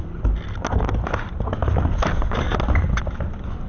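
Handling noise from a camera being knocked about by Maltese-mix puppies: irregular sharp knocks and clicks against the camera over a low rubbing rumble.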